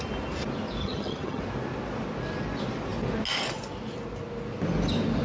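A single sharp clink of a metal serving spoon against a metal plate, about two-thirds of the way in, over faint background noise.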